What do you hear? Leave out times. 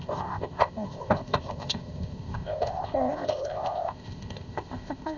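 Seven-month-old chickens clucking and making curving, trilling calls while pecking at a head of cauliflower. Many short, sharp taps run through the calls.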